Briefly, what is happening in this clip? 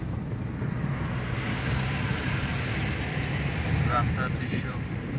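Inside a moving car's cabin: steady engine and tyre hum on the road.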